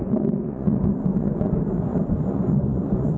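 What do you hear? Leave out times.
Thunder from a dry thunderstorm, with no rain.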